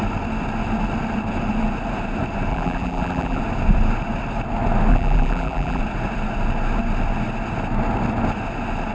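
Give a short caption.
Mazda MX5's four-cylinder engine droning at a steady cruise under road and wind noise.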